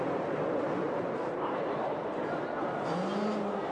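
Two-stroke supercross dirt bike engines revving hard under racing over a steady, noisy din. About three seconds in, one engine rises in pitch and holds.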